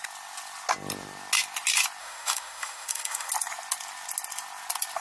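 Valve cover being set down onto a Datsun L-series cylinder head and shifted into place: one loud metal clank about a second in with a short ring, then a scatter of lighter clicks and taps.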